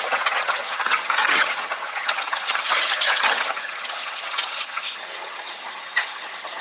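Noodles boiling in an iron wok and being stirred and lifted with a wooden stick: bubbling with irregular clicks and scrapes, busiest in the first three seconds.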